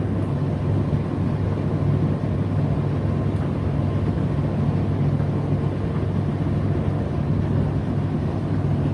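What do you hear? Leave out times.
Indesit IDC8T3 8 kg condenser tumble dryer running mid-cycle: a steady low hum from its motor and fan with the drum turning, unchanging throughout.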